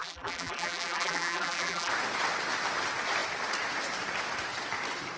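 Audience applauding, a steady clapping that starts at once and fades out near the end.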